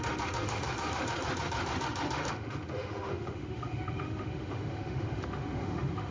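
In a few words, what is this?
hydraulic breaker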